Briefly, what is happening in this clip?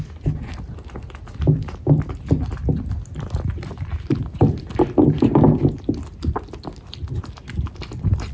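Kittens eating wet food from a plate.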